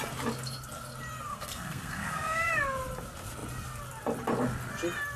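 Several cats meowing as they beg for fish scraps, one long meow about halfway through falling in pitch. A few sharp knocks a little after three and a half seconds in are the loudest sounds.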